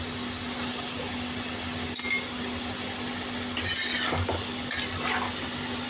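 Onion pakoras deep-frying in hot oil with a steady sizzle. A steel spatula stirs them and scrapes and clinks against the pan, once about two seconds in and again several times between about three and a half and five and a half seconds in.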